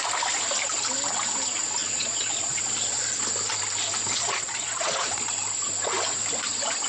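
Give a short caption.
Shallow muddy stream water splashing in repeated short bursts as hands grope through it to catch fish, over a steady trickle of running water.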